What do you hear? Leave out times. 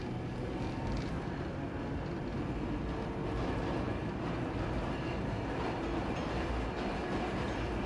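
Old streetcar running, heard from inside the car.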